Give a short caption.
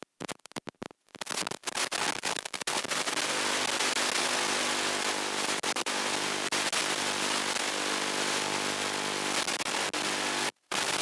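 Analog FPV video-link receiver audio.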